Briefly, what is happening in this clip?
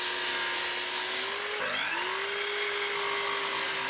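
Festool sliding mitre saw running while it cuts a wooden board to length, its motor holding a steady pitch.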